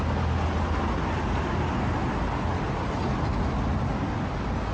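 Steady road-traffic noise: a low engine rumble under an even hiss, with no single event standing out.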